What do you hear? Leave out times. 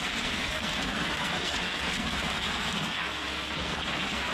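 A Volvo hydraulic excavator's diesel engine runs steadily while its bucket tears into a wood-framed house, with timber cracking and debris crashing down.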